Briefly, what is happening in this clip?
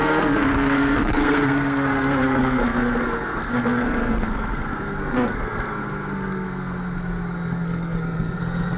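Rally car engine at full pace, heard from onboard.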